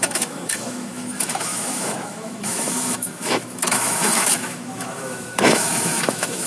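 HP OfficeJet 4650 inkjet printer running through its cycle: short stretches of whirring from its mechanism broken by sharp clicks, with a louder clatter near the end.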